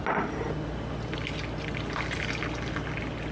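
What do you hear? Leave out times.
Kimchi fried rice sizzling in a wok as a spatula stirs and scrapes it.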